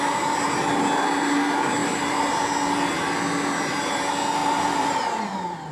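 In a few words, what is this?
hand vacuum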